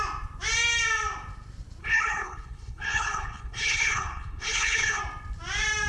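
Domestic cat trapped at the bottom of a deep light well, meowing over and over, about one call a second, each meow rising and then falling in pitch.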